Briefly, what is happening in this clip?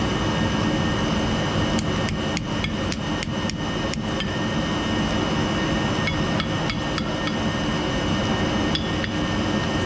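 Industrial machinery running with a steady noise and a constant high whine, very noisy. Over it come clusters of quick sharp taps.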